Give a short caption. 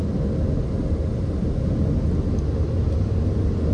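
Car wash air-dryer blowers whooshing, heard from inside the closed car: a steady, low rush of blown air that grows slightly louder.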